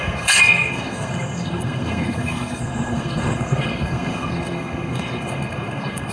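A single sharp clink of a dish being knocked, with a brief ring, about half a second in. Behind it a steady low hum and faint bird chirps.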